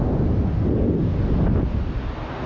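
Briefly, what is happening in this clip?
Wind buffeting a camera microphone: a steady, deep rushing noise.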